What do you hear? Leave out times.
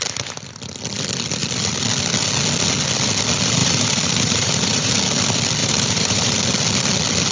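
Black Cat 'Big Cat' ground fountain firework spraying sparks, a steady hissing rush thick with rapid crackling.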